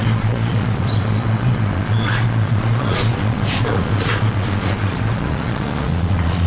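Outdoor ambience: a few short bird chirps and a quick trill about one and a half seconds in, over a steady low hum.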